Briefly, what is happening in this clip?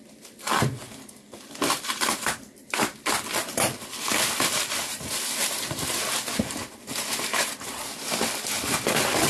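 Thick plastic bubble wrap being torn open and pulled off a boxed parcel by hand.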